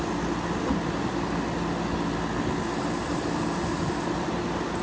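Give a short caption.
Diesel engine of a JCB 3DX backhoe loader running steadily under load while the backhoe arm digs soil, with a few faint knocks from the bucket working the dirt.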